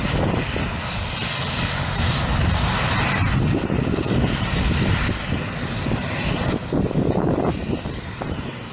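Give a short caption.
An ATR 72-600's turboprop engines running as the aircraft taxis.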